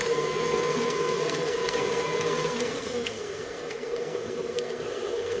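KitchenAid tilt-head stand mixer running steadily, its flat beater churning a dry crumb topping in a stainless steel bowl. A thin steady whine rides on the motor for a couple of seconds near the start.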